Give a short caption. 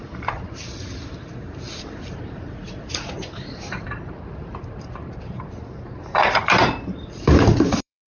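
The handle and weight plates of a Snode AD80 adjustable dumbbell being lifted out of the box and set down: scattered clinks and knocks of metal and hard plastic, a few of them ringing briefly.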